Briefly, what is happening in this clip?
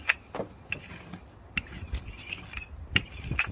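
A wooden rolling pin and board being handled while dough is rolled out, giving a run of irregular sharp clicks and knocks of wood on wood.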